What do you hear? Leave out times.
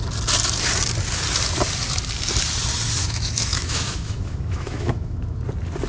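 Dry palm fronds crackling and crunching in repeated bursts, with scattered clicks, over a steady low rumble.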